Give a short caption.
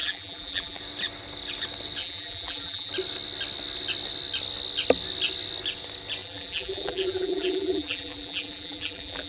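Night insect chorus of crickets.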